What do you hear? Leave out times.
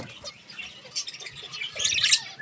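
Budgerigars chattering.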